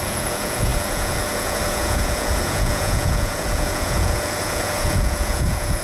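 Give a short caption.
Milling machine running with a 3/8-inch end mill cutting cast iron in a cylinder head's intake port: a steady hum over an uneven low rumble from the cut.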